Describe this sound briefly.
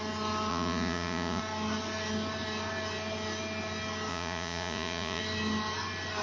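Hitachi excavator's diesel engine running steadily with a hydraulic whine. Its pitch dips briefly a few times as the boom and bucket take load during the recovery of an overturned excavator.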